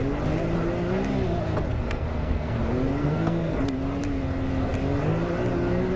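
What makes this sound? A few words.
UTV engine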